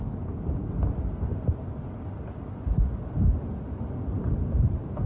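Storm wind buffeting the phone's microphone during a rainstorm: a steady low rumble with sudden gusts, the strongest about three seconds in.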